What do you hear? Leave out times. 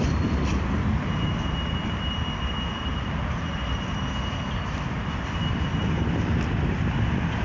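Tram running along the rails with a steady low rumble.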